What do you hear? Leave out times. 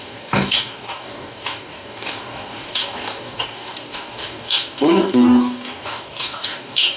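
Close-up mouth sounds of a man eating roast pork leg and rice with his hands.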